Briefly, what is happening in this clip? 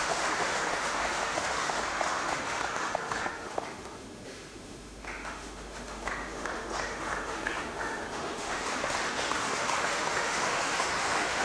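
Audience applauding in a large hall.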